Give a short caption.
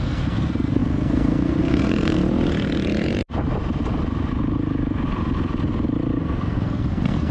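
KTM dirt bike engine running under load, revving up and down through gear changes as the bike rides along.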